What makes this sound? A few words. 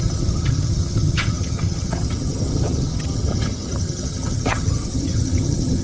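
tiller engine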